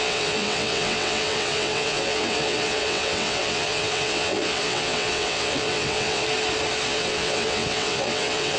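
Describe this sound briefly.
Anycubic Kobra Max 3D printer running a print: a steady whir from its cooling fans with a steady hum, and faint short chirps from the motors now and then as the print head moves.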